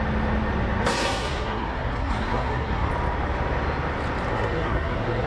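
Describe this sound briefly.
Hyundai HX480L excavator's diesel engine running steadily under load.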